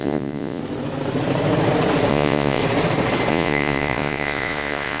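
Firefighting helicopter carrying a slung water bucket flying over, its rotor noise growing to a peak about one and a half seconds in and then fading away.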